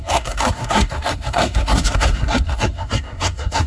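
A knife sawing through the toasted bun of a large sandwich on a plate: a run of faint, quick scraping strokes.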